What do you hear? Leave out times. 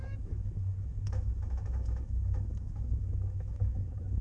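Steady low rumble aboard a pontoon fishing boat on open water, with a few faint knocks.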